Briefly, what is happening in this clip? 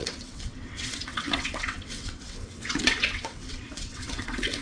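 Gloved hands handling and turning a small bottle of oil additive: faint rustles and a few light clicks over a steady low hum.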